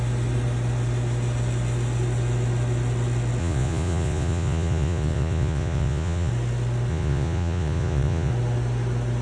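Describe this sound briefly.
Mr. Heater Big Maxx MHU50 gas unit heater running, its combustion air blower humming steadily.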